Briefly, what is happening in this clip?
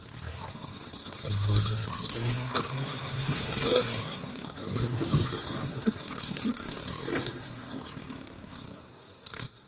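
Ford 4000 tractor engine revving up and easing off repeatedly as its front-end loader digs into sand, lifts and dumps the load, with clanks and rattles from the loader and bucket.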